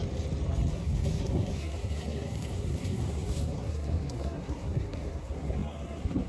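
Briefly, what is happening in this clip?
Wind buffeting the microphone with a steady low rumble of riding along on a bicycle.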